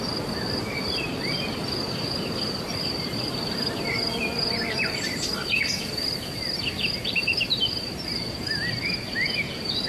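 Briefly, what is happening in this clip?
Tropical lakeside ambience: a steady, high-pitched insect drone under birds chirping and trilling on and off.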